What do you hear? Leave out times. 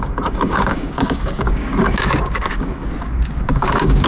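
Car-radio wiring and plastic connectors being handled and fed behind the dashboard: scattered small clicks, rattles and rustles.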